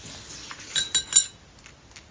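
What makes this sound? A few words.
glass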